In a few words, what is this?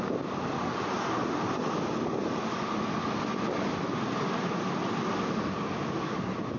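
train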